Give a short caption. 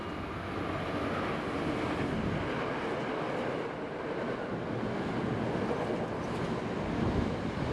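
Hankyu limited express electric train passing at speed.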